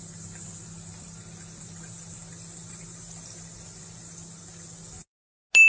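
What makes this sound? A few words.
water tap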